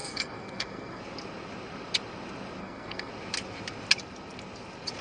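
Steady hum inside a car's cabin, with a few sharp clicks and crunches as crispy fried chicken is bitten and chewed.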